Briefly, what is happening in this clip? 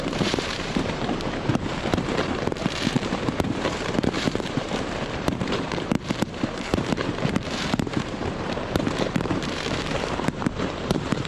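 Many fireworks going off at once.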